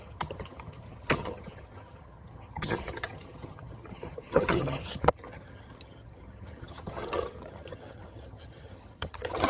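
Footsteps crunching irregularly through thin snow, pine needles and twigs on the forest floor, with a sharp crack like a twig snapping about four and a half seconds in.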